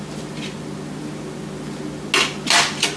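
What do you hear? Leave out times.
Metal gift-set tin being handled and opened: scattered clicks and light metallic knocks.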